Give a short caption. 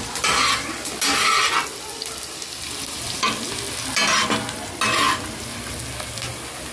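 Chopped onions sizzling in hot oil on a large flat tawa.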